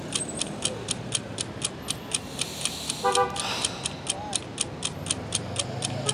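Steady, even ticking like a clock, about four ticks a second, over low traffic noise. A short car horn toot sounds about three seconds in.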